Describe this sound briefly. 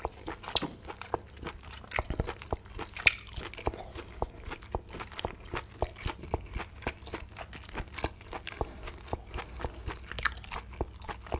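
Close-miked chewing of boiled octopus.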